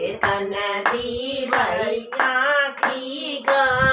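Women singing a Hindi devotional bhajan unaccompanied, keeping time with steady hand claps about every two-thirds of a second.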